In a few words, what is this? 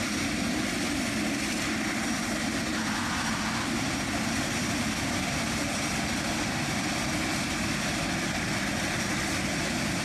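jet airliner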